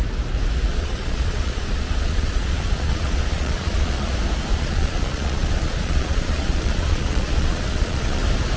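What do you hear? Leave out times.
Black Linn Waterfall rushing steadily, a constant roar of falling water heavy in low rumble.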